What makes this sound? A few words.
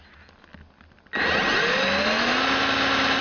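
power drill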